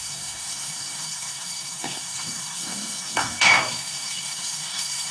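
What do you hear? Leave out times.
Oil sizzling under onions, rice and tomato sauce in a frying pan.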